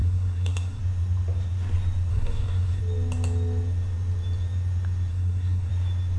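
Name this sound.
computer mouse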